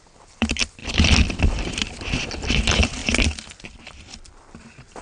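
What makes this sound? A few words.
leaves rustling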